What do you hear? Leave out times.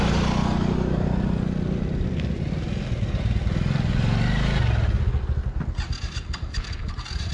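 Motorcycle engine running on the road.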